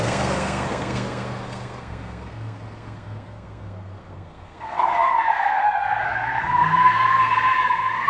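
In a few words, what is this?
RC car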